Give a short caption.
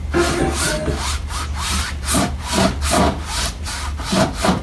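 Paint being worked onto a stretched canvas, strokes scraping across the canvas surface.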